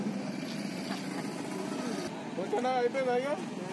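Bystanders' voices over steady road-traffic noise, with one voice raised and clearly heard near the end.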